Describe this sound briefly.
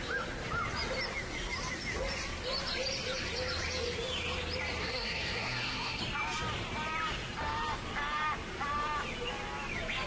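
A chorus of many birds calling, a busy mix of chirps, whistles and runs of repeated calls overlapping one another.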